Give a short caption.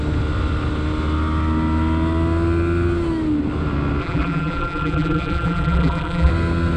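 Beta RR 125 LC Enduro motorcycle's single-cylinder engine running under way, its pitch climbing and settling several times as it revs through the gears.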